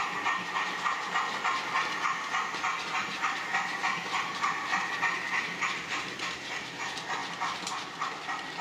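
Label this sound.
steam locomotive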